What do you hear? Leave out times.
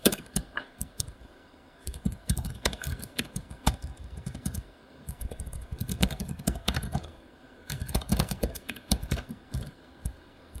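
Typing on a membrane computer keyboard: sharp key clicks in irregular bursts, broken by short pauses.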